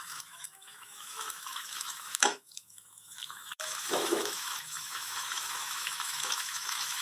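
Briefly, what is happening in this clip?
Besan-battered fish pieces sizzling and crackling as they fry in oil heated over a medium flame.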